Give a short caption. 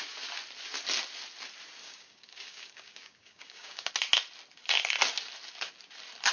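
Gift wrapping crinkled and crushed by hand as a present is unwrapped, in irregular rustling bursts with a few sharp clicks.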